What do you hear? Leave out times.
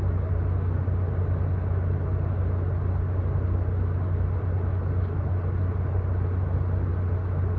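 A steady low hum fills an empty room.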